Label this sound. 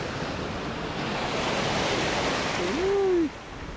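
waves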